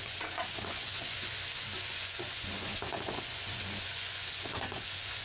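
Diced turnips sizzling steadily in oil in a hot frying pan as they are stirred with a spatula, with a few short knocks about half a second in and around the middle.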